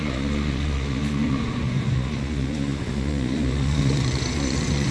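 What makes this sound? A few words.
bus engine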